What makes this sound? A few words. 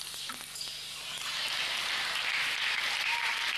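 crowd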